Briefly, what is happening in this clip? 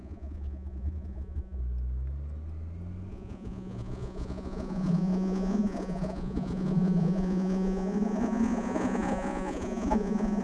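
Supercharged Honda S2000's four-cylinder engine accelerating hard in the open-top car, its note climbing steadily in pitch.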